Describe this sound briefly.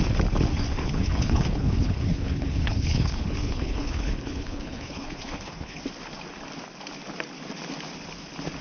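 Wind buffeting the action camera's microphone and tyres rumbling over a dirt trail as a Kona Process 153 DL mountain bike descends, with scattered clicks and rattles from the bike.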